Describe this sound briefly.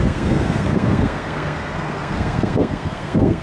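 City street traffic running by steadily.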